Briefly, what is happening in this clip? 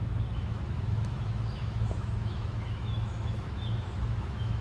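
Birds chirping in short, scattered calls over a steady low rumble, with a few faint clicks from airline tubing and a plastic valve being handled.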